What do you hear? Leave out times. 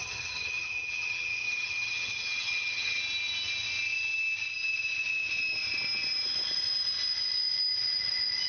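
Double-stack intermodal freight cars rolling past with loud, steady, high-pitched wheel squeal.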